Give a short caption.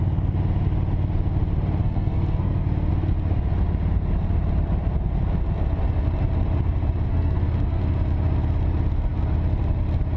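V-twin cruiser motorcycle engine running steadily at road speed, with wind rush, heard from on the bike.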